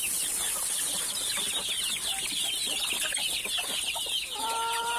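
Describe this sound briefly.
Backyard chickens clucking and calling, over a constant run of short high chirps.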